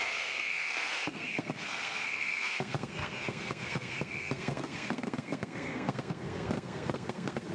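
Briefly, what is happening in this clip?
Fireworks display: a dense, rapid string of small bangs and crackles throughout.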